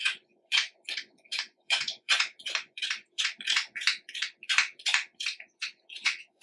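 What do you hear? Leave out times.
Wooden spoon pressing and scraping blended papaya puree through a fine metal mesh strainer.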